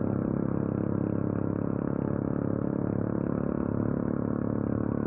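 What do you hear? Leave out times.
Honda Revo 110 motorcycle's single-cylinder four-stroke engine running steadily at cruising speed.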